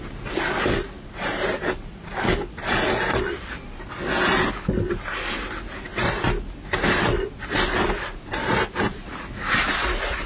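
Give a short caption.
Felt fabric being pressed and tucked into the slits of a polystyrene foam pumpkin with a pointed tool: irregular rubbing and scraping strokes, with a few short clicks.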